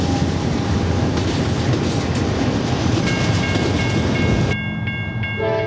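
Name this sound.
train horn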